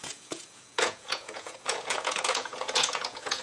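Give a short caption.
Hand-cranked die-cutting machine turning as a plastic plate sandwich is rolled through it, cutting a paw-print die into card stock.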